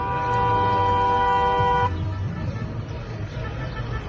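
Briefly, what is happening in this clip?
Car horns blaring from a convoy of cars driving past. One long horn blast.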